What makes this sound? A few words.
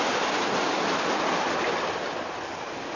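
waves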